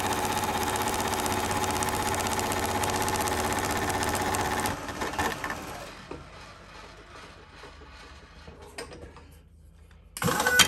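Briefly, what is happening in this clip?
Milling machine face mill cutting a mild steel bar.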